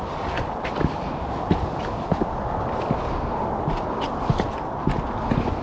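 Footsteps on bare rock at an easy walking pace, a short knock with each step.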